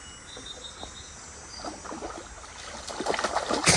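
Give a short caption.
Hooked trout splashing and thrashing at the water's surface as it is reeled in to the bank.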